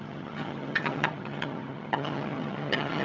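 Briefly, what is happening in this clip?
A thin metal fuel pickup tube is worked down into the fitting on top of an aluminium truck fuel tank, giving a few short, sharp metallic clicks and taps.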